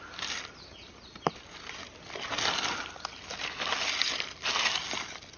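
Dry leaf litter rustling and crackling as a hand rakes and scrabbles through leaves, twigs and soil on the ground, in several bursts that grow busier in the second half. A single sharp click comes about one and a half seconds in.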